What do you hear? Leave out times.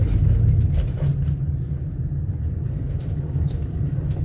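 Steady low rumble of a moving road vehicle.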